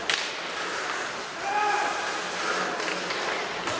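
Ice hockey play in a large, mostly empty rink: a sharp crack about a third of a second in and another near the end, over a steady hiss of skates on ice. Players shout short calls to each other in the middle.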